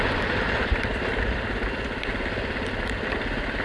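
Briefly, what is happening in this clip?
Yamaha XT600 single-cylinder engine running on a gravel track descent, with the rumble of the tyres on gravel and frequent sharp clicks and knocks from stones and the bumpy surface.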